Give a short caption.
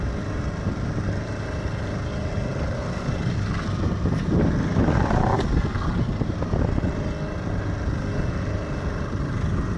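Fishing boat's engine running steadily, mixed with wind buffeting the microphone and water rushing along the hull.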